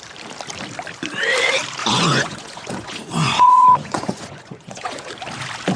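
A seasick man retching and groaning in the sea at a boat's side, with water lapping and splashing around him. About three and a half seconds in, a short high bleep covers a word.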